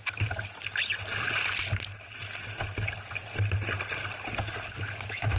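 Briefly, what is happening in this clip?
Rushing river water around a canoe running a riffle.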